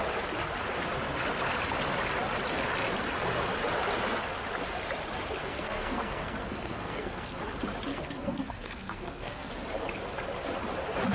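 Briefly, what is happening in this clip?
Small sea waves washing and lapping against shoreline rocks in a steady wash.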